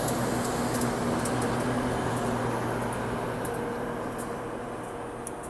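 White Pass & Yukon Route diesel locomotives passing slowly at close range, their engines running with a steady low drone and a rumble of wheels on rail. The sound fades over the second half as the locomotives move away and the passenger coaches roll by, with light high clicks from time to time.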